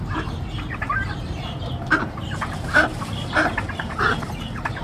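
Domestic fowl clucking: a string of short calls, louder from about two seconds in.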